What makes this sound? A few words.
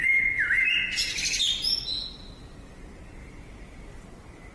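bird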